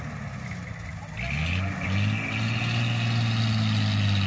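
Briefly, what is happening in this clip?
Heavy diesel vehicle engine revving under load: two short surges.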